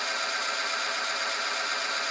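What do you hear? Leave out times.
Oil film strength test machine running under load: its electric motor spins a steel roller against the test sample bathed in engine oil heated to 100°C, giving a steady mechanical whine made of many tones.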